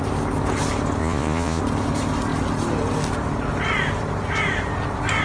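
A crow cawing in a series of short calls in the second half, about one every three-quarters of a second, over a steady low mechanical hum.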